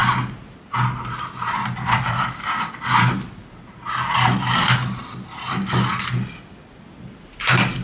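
Hand-crank pencil sharpener grinding a pencil in a series of short rasping strokes, roughly one a second, then two brief sharper scrapes near the end.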